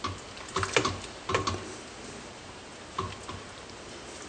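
Light, scattered clicks and knocks, several in the first second and a half and a few more later: a stick blender's head tapping against a stainless steel soup pot while it is moved about in the soup.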